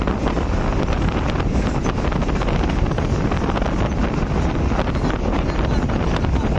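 Wind buffeting the microphone over the steady rumble of a moving passenger train.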